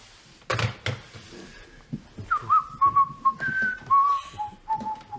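Someone whistling a short tune of single notes that step downward in pitch, starting about two and a half seconds in, after two sharp clacks about half a second in.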